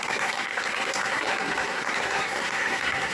Soundscapes > Indoors
Applause in leisure centre hall
Recorded in leisure centre on my Samsung Galaxy mobile phone - applause after school play with some chatting (it's Cheshire, England, 2025).
Applause, Clapping, Crowd, England, Hall, Indoors, Leisure